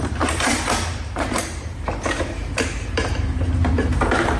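Panasonic IH rice cooker running on its quick-cook setting: a steady low hum with irregular light clicks and ticks.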